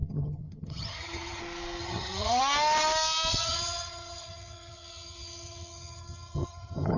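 Turnigy D2826 2200KV brushless electric motor and 6x4 propeller of a foam RC jet model whining, rising in pitch about two seconds in as the throttle comes up and loudest just after, then holding a steady high whine in flight.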